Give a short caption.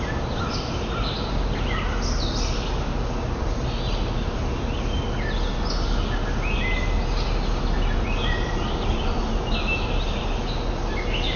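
Birds chirping and calling in many short, irregular notes, over a low steady rumble.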